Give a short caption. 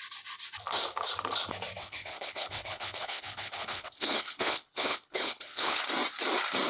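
Hand sanding of primed lamp panels.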